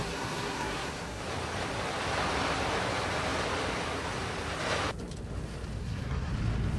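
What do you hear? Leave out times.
Heavy typhoon rain pouring with a steady hiss.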